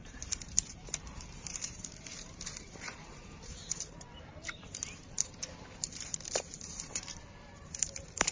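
Irregular dry rustling and crackling as a cast net is handled on dry grass and mud, with two sharper clicks in the second half.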